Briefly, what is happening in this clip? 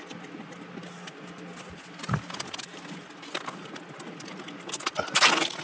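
Hands handling antenna cables and their screw connectors behind a router.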